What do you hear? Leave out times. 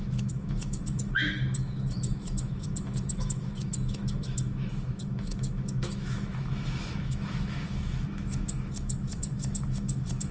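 Grooming shears snipping a dog's fur in quick runs of small clicks over a steady low hum.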